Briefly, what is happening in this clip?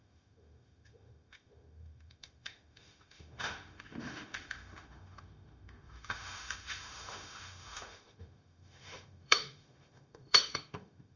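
Kitchen preparation sounds: scattered light clinks and taps of utensils against dishes.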